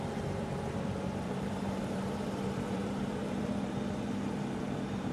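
Heavy diesel engine running steadily at a constant speed.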